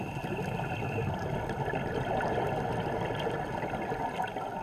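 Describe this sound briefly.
Scuba breathing heard underwater.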